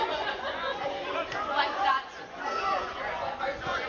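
Indistinct chatter of several people's voices, with no words clear enough to make out.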